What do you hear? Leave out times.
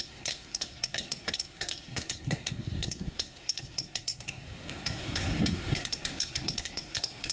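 Hammers striking cold chisels, chipping the hardened sandy crust off a cannon recovered from the seabed: a rapid, irregular run of sharp metallic taps after a denser scraping start.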